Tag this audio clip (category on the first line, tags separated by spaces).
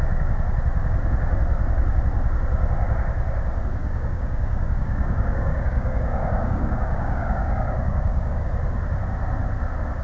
Soundscapes > Nature
meadow natural-soundscape nature raspberry-pi